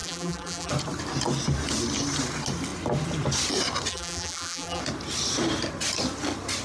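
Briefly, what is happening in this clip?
Eating at a table: irregular light clicks and clinks of a fork and fingers against a plate and bowl, mixed with chewing and mouth sounds.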